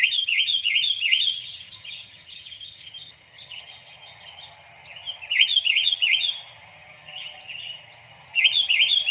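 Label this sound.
bulbul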